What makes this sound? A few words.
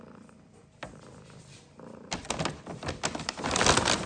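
paper bag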